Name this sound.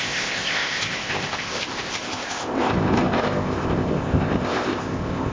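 noise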